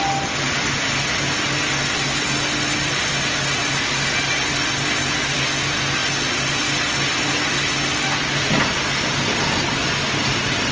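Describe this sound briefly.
LBL Brenta log band sawmill running with its Spider 1260 hydraulic carriage.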